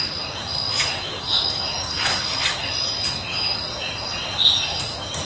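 Crickets chirping steadily in the background, a high pulsing trill, with a few scattered taps on a laptop keyboard.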